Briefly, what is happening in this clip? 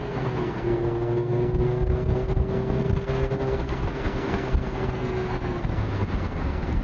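Mazda MX-5 Miata ND2's four-cylinder engine through an aftermarket axle-back exhaust, heard from the open cockpit under way.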